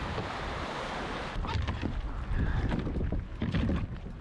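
Wind buffeting the microphone over choppy water around a kayak. From about one and a half seconds in come a low rumble and several sharp splashes and knocks as the paddle works.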